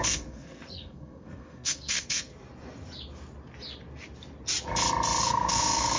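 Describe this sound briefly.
Airbrush powered by a small air compressor, blowing air onto alcohol ink: a series of short puffs of hiss as the trigger is flicked, and two longer blasts with a steady whistling tone.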